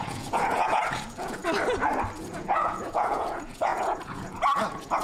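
Dogs barking at each other in a run of short barks, about one to two a second: a leashed Bichon frise squaring off with a larger dog met on the street.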